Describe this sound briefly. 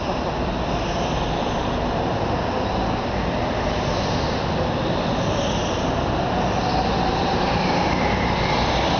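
Steady drone of go-kart motors in an indoor karting hall, with a faint whine that slowly rises and falls in pitch.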